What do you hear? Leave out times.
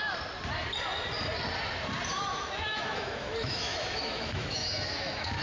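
Indoor basketball game on a hardwood court: the ball bouncing as players dribble, a few short high sneaker squeaks, and players' voices and calls, all echoing in a large gym.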